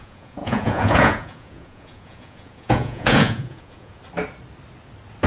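Refrigerator door opened and shut, with handling in between: three short noisy sounds about two seconds apart, the middle one starting with a sharp click.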